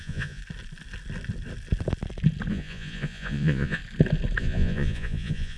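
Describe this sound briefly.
Underwater sound through a diving camera: water rushing and gurgling with a low rumble and scattered small clicks and crackles.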